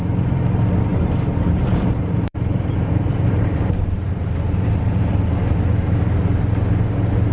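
Steady engine and road noise inside a moving bus's cabin. It drops out briefly about a third of the way in and cuts off suddenly near the end.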